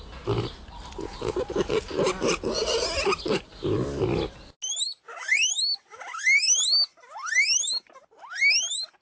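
A pig grunting in short, uneven bursts, then, after a sudden cut about four and a half seconds in, a guinea pig wheeking: a run of about six squeals, each rising steeply in pitch.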